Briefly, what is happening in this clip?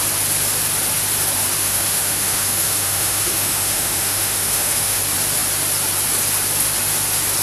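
Aquarium pump running: a steady hiss of moving water with a low, even hum underneath.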